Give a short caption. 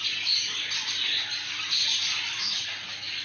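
A flock of budgerigars in breeding cages chattering and calling continuously, many birds over one another.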